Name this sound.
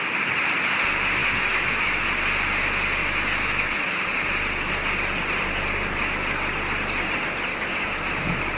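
jackdaw flock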